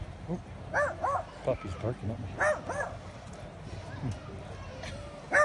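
Small dog yapping: short, high-pitched barks, mostly in quick pairs, about six in all.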